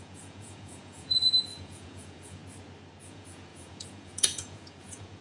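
Gel-nail LED curing lamp giving a short run of quick high beeps as its 10-second curing timer ends, followed about three seconds later by a sharp click.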